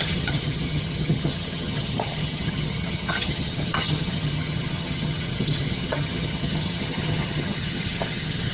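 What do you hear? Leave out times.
Ackee and saltfish with onions and peppers sizzling in a frying pan.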